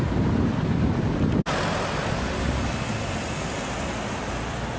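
Steady road traffic noise with wind rumbling on the microphone, broken by a split-second dropout at an edit about one and a half seconds in.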